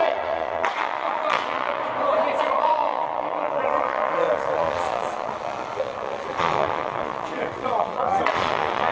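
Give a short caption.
Reverberant, overlapping chatter of several hockey players' voices echoing in an ice rink, with occasional sharp knocks and bangs scattered through it.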